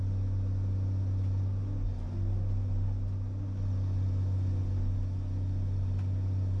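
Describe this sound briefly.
John Deere 690C excavator's diesel engine running steadily at working speed while the boom and bucket work a tree stump, heard from inside the cab.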